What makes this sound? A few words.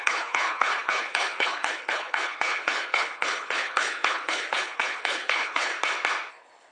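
hammer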